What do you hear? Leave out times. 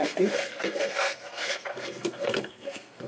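A spoon scraping and tapping a plastic bowl as dry ground turmeric is emptied through a plastic funnel into a glass jar: a run of irregular scrapes and taps.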